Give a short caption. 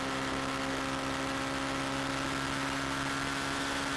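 Yamaha Scorpio's single-cylinder four-stroke engine pulling at full throttle. It revs up through the gears.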